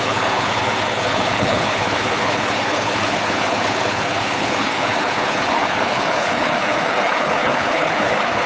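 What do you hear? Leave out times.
Tractor diesel engine running steadily under load while driving a Simon triple Cultirateau bed former. The implement's rotary tines churn the soil and shape it into three raised beds, adding a steady mechanical rumble and rush over the engine.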